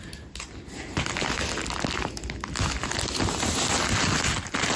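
Glossy gift wrapping paper being handled and pulled open by hand, crinkling with scattered sharp crackles. It is quiet for about the first second, then the rustling grows denser.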